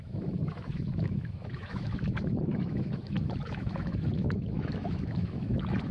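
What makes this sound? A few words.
kayak paddle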